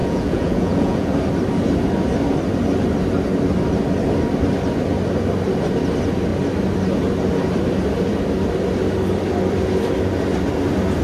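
Electric rack-railway train of the Gornergrat line running steadily, with a constant low motor hum over its rolling noise.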